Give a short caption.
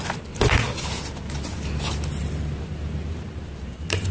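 Plastic handling sounds from a protein powder tub, its plastic scoop and screw lid.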